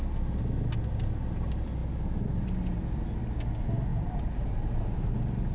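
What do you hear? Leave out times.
Car driving slowly, heard from inside the cabin: a steady low engine and road rumble, with frequent small clicks and rattles.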